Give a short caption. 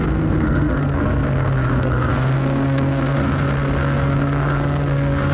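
Sport compact race car's four-cylinder engine at full racing speed, heard on board. The engine note climbs steadily along the straights and drops back as the driver lifts for the turns, several times over, with steady wind and road noise underneath.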